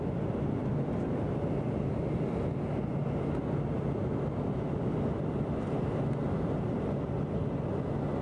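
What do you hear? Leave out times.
Steady cabin noise of a small high-wing propeller airplane in flight: engines and propellers running at a constant level with a low hum.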